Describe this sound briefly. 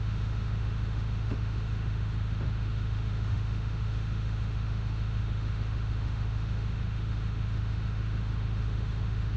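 Boat engine idling steadily at docking speed, a low even hum.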